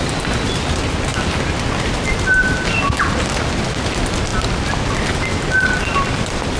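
Forest birds calling: short whistled notes every few seconds, with an upward-sweeping note about two and a half seconds in, over a steady faint hiss and scattered light ticks. A single low thump a little after two and a half seconds in.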